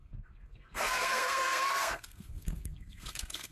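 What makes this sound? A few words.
chainsaw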